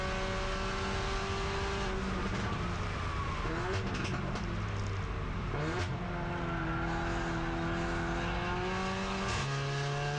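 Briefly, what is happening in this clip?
Mercedes-AMG CLA45 race car's turbocharged four-cylinder engine heard from inside the car at racing pace.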